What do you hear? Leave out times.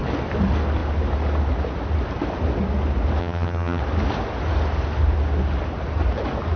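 Calm sea lapping and washing against rocks, with small splashes. Gusts of wind buffet the microphone, coming and going as a low rumble.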